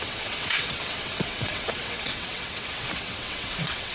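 Eskrima fighting sticks of fire-hardened wood clacking in close-range sparring: five or six sharp, irregular knocks, the loudest about a second in, over a steady hiss.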